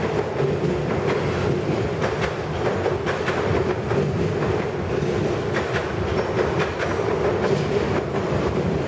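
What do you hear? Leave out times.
Freight train of autorack cars rolling past at close range: a steady rumble of steel wheels on rail with repeated clicks and clacks at rail joints.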